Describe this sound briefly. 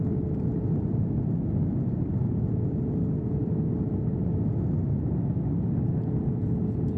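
Steady airliner cabin noise inside an Airbus A321-212 in flight: a continuous rushing drone of airflow and its CFM56 engines, with a steady hum held at one pitch on top.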